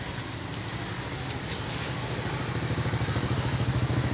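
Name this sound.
motorcycle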